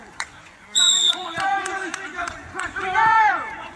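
Referee's whistle blown once in a short, steady blast about a second in, signalling kick-off. Men's voices call across the pitch around it, with one loud shout near the end.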